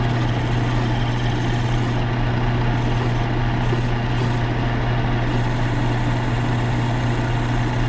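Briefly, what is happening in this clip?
Small belt-driven bench lathe running steadily with a constant low hum while it turns an aluminum spacer. The tool cuts as alcohol is brushed onto the work to keep the cut from chattering.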